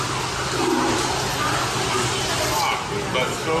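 Biting into and chewing a crunchy deep-fried battered lobster tail, with a short louder sound about a second in. A steady restaurant hum and faint voices run underneath.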